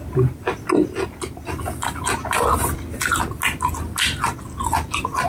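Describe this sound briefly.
A person chewing food with faint, irregular mouth clicks and smacks.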